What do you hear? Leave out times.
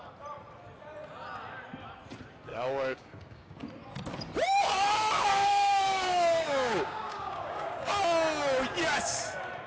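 Players shouting on a gym court during a dodgeball game, with dodgeballs bouncing on the hardwood floor.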